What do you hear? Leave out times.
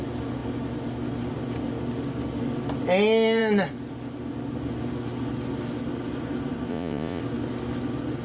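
Steady mechanical hum of a running kitchen appliance or fan. A few light clicks come as an egg is cracked into a bowl, and late on there is one short hum from a man's voice that rises and falls.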